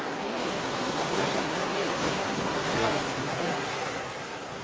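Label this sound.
waves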